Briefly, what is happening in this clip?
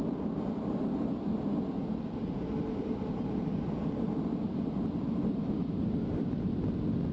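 Steady cabin noise of a Boeing 737-700 with its CFM56-7 turbofan engines running.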